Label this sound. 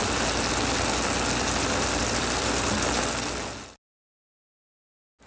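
frying pan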